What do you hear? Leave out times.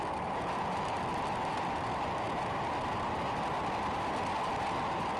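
Loud, steady rush of wind on a bike-mounted camera's microphone during a fast road-bike descent, with no change in level.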